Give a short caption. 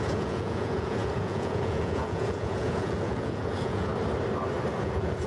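Covered freight wagons of a passing freight train rolling by at speed.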